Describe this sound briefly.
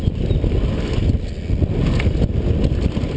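Downhill mountain bike ridden fast over a dirt forest trail, heard through a helmet camera's microphone: steady low wind buffeting and tyre noise, with frequent clicks and knocks from the chain and bike over bumps.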